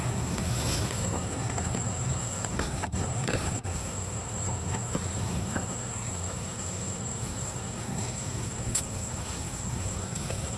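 Outdoor ambience: a steady high-pitched whine over a low rumble, with a few faint clicks and one sharper click about eight and a half seconds in.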